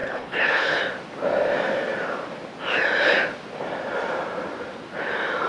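A woman breathing hard and audibly during a set of weighted reverse lunges, with a breath about every second.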